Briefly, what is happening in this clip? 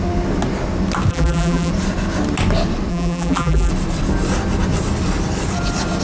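Pen stylus scratching across a graphics tablet, with irregular sharp clicks scattered throughout, over a faint steady hum.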